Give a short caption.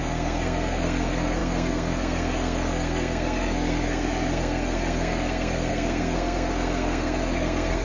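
Yanmar SA324 compact tractor's three-cylinder diesel engine running steadily.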